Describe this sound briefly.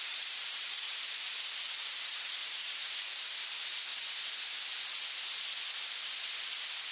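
Violet noise: a steady, thin, very high-pitched hiss, strongest in the highest frequencies with almost no low end.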